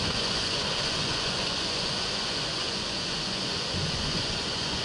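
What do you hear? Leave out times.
Thunderstorm with driving rain and high wind.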